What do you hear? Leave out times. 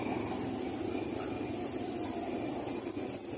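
Steady road and engine noise from a vehicle driving along a paved road in light motorcycle and tricycle traffic, with a thin high whine coming and going.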